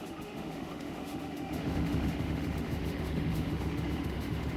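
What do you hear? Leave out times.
Diesel-electric locomotive's engine running as the engine moves slowly up to couple onto a passenger train as a banker.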